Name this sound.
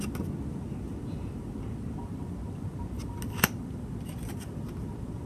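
tarot cards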